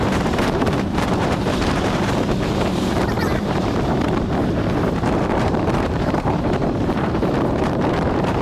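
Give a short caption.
Wind buffeting the microphone held at the open side window of a minibus moving at road speed, mixed with steady road and engine noise.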